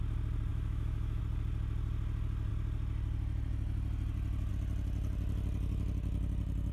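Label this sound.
motorcycle engine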